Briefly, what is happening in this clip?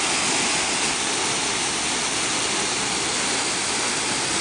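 Waterfall running low, a thin stream of water falling down a rock face and splashing into a pool below: a steady, even hiss of falling water.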